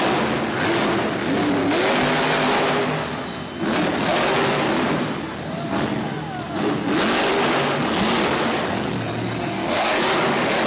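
Monster truck engines revving hard in loud surges, their pitch rising and falling as the trucks accelerate and jump.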